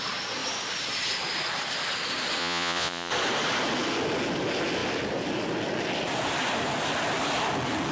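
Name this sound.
helicopter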